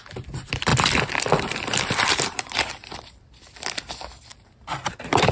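A clear plastic bag crinkling and rustling as a bagged one-screw card holder is pulled out and handled, with a single sharp tap about five seconds in.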